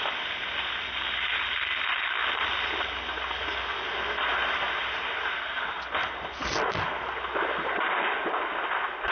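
Audio played backwards: a steady hiss broken by a few sharp bangs, the loudest about six and a half seconds in, and a louder burst of hiss that starts abruptly near the end.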